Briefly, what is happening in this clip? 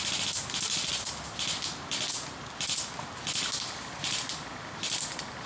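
Footsteps crunching through dry forest litter and undergrowth.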